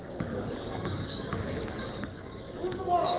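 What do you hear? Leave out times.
A basketball being dribbled and bouncing on a hardwood gym floor during play, with people's voices in the echoing hall throughout.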